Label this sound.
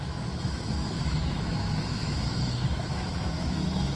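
outboard motor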